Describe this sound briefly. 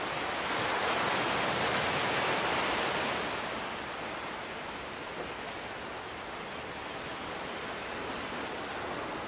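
Ocean surf on a beach.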